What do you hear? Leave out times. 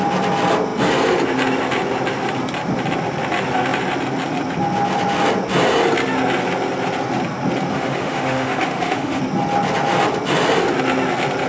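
Lufkin pumpjack (beam pumping unit) running on an oil well: its drive and gearbox give a steady mechanical hum with scattered knocks and creaks.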